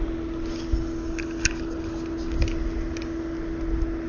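A small electric motor humming steadily, with wind rumbling on the microphone and a few light clicks and knocks.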